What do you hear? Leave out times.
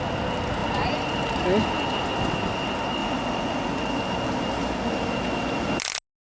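Street background noise as a light rail train approaches, with a faint steady high whine.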